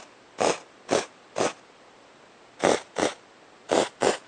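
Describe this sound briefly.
Canned air sprayed in short squirts, about eighteen brief hisses at uneven intervals, often two in quick succession, freezing components on a live power supply board while hunting for a short.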